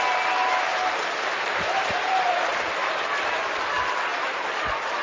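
Large concert audience applauding, a steady even clapping.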